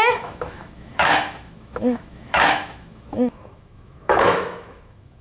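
Three sharp clacks of hard plastic as the front door of a Peppa Pig toy house is knocked on, each about a second and a half apart.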